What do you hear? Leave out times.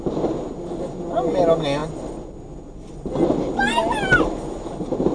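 Voices talking inside a car cabin over a steady low rumble from the cabin and road.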